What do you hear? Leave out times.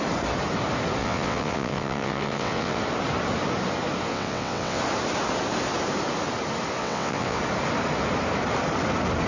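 Ocean surf breaking and washing up a sandy beach.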